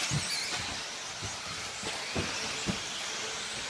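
1/10-scale electric off-road RC buggies running on a carpet track: a steady hiss of motors and tyres with faint high whines, and several short dull thumps.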